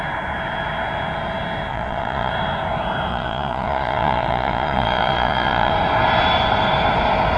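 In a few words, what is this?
jet aircraft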